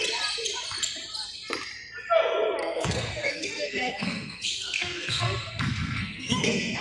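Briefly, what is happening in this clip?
A basketball bouncing on a hardwood gym floor during a game, with indistinct shouting and chatter from players and spectators echoing around a large gym.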